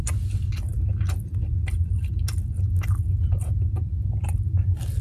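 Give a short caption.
A person chewing and biting French toast sticks close to the microphone, with many short mouth clicks and smacks. A steady low hum runs underneath.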